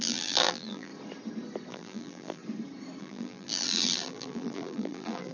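Makita 18V cordless impact driver driving small screws into a metal hinge on pine pallet wood, in two short bursts, about half a second in and about three and a half seconds in.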